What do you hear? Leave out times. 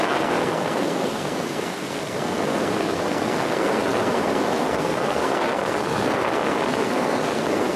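Steady rushing hiss with no motor tone on the RC plane's FPV audio, swelling faintly a few times.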